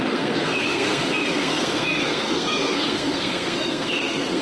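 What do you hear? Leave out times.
Outdoor background noise, a steady rush, with small birds chirping over it.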